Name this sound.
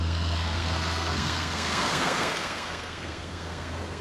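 sea waves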